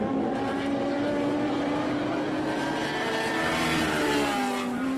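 Lightning sprint car engines running on a dirt oval, with the pitch climbing about three seconds in and dropping near the end.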